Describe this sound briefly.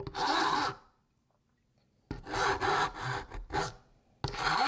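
Flat metal file rasping across the edge of sawn plywood in a series of strokes.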